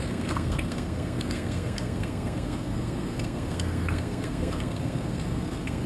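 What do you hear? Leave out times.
A cat pawing at and lapping from the water stream of a Drinkwell Platinum pet fountain: faint scattered wet clicks and small splashes, over the fountain's steady low hum.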